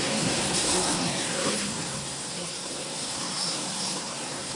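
FPV quadcopter's electric motors and propellers buzzing as it takes off and flies, with the pitch wavering as the throttle changes. It is loudest in the first second or two, then a little quieter.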